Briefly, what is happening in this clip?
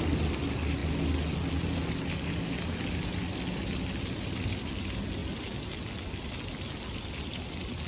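Steady splashing of a row of small vertical fountain jets falling back into a shallow pool.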